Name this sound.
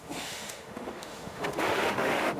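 wind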